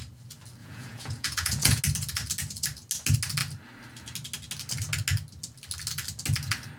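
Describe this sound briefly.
Typing on a computer keyboard: quick bursts of keystrokes separated by short pauses.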